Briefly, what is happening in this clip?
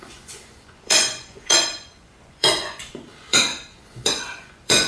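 Metal spoon clinking against a ceramic soup bowl while scooping soup, about seven sharp clinks each ringing briefly.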